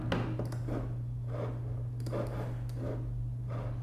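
Computer mouse clicked a couple of times just after the start, then soft rubbing sounds as it is moved about, over a steady low electrical hum.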